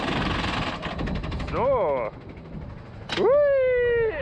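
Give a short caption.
Wild mouse roller coaster car climbing its lift hill with a steady mechanical rattle and a run of clicks as it nears the top.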